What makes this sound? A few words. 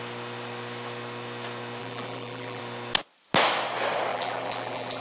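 pistol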